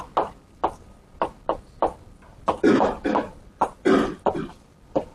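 Writing on a lecture board: a quick, uneven run of sharp taps and short scratchy strokes, with two longer strokes in the middle.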